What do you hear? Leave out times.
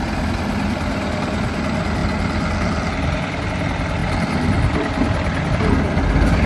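Isuzu ELF/NPR truck's diesel engine idling steadily while it drives the hydraulics of its truck-mounted straight boom crane as the boom telescopes out.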